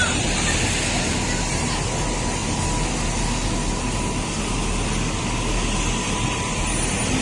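Steady traffic noise of cars and school buses driving through standing rainwater on a wet road, tyres swishing through the water.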